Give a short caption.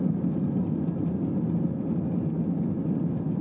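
Airbus A320 cabin noise while taxiing: a steady, even rumble of the engines and airframe heard from a seat over the wing, with a faint steady whine above it.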